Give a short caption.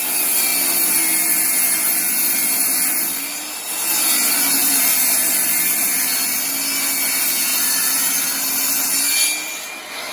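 Portable benchtop table saw running and ripping a timber board lengthwise.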